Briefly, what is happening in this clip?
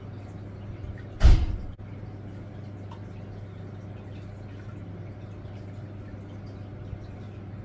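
Dark brown blackwater extract being poured slowly from a container into an aquarium, a steady low trickle of water into water.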